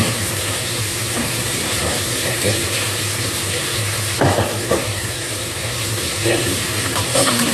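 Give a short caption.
Goat meat and browned onions frying in hot oil in a metal karahi, sizzling steadily, stirred with a slotted metal spatula that scrapes and knocks against the pan a few times.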